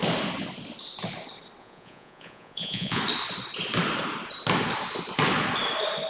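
Live basketball play on a hardwood gym floor: a basketball bouncing and sneakers squeaking in short high chirps, echoing in the hall.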